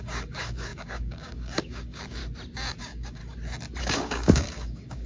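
Skateboard on grass: a light tap about one and a half seconds in, then a louder thud as the board is popped and strikes the grass about four seconds in, over a steady crackly rustle.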